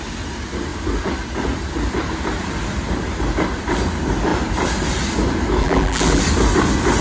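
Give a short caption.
Freight train rolling past.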